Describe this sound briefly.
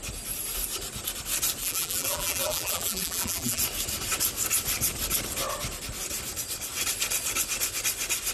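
Hand sanding the edge of a zelkova wood knife handle with a strip of abrasive paper: quick back-and-forth rubbing strokes.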